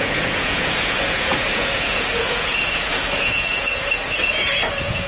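Steam locomotive hauling coaches away: a steady rush of steam and running noise, with a high-pitched squeal of wheels on the curved track coming in about two seconds in and growing stronger.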